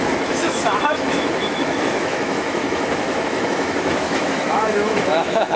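Interior running noise of a British Rail Class 142 Pacer railbus on the move: a steady, loud rumble and rattle of the carriage, with a faint thin whine over it for the first couple of seconds.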